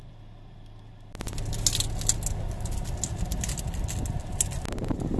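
Crinkling plastic bag and crisp youtiao (Chinese fried dough sticks) crackling as they are pulled apart by hand. It starts suddenly about one and a half seconds in over a low steady hum, and gets louder again near the end.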